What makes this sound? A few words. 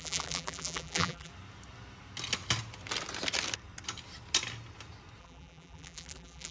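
plastic packet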